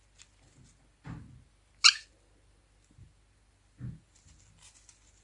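One short, high chirp from a parrot about two seconds in, with a few soft low thumps and rustles from the birds shifting on paper towel.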